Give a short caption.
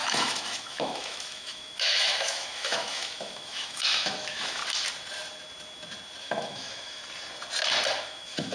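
Laminate floor planks being handled and fitted together while a row is laid.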